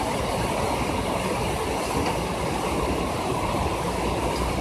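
Rain falling on a ledge and on the casing of the phone that is recording it, a dense steady patter with no let-up.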